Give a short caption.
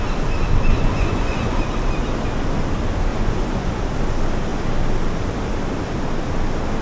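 Steady wash of surf breaking on an ocean beach, swelling and easing slowly, with wind rumbling on the microphone.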